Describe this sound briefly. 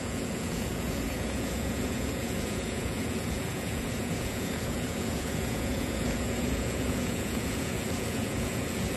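TIG welding arc burning steadily on 316 and 304 stainless steel plate: an even hiss with a thin high-pitched whine running through it, starting suddenly at the outset.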